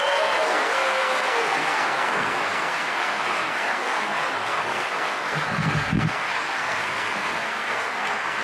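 Large audience applauding steadily, slowly fading.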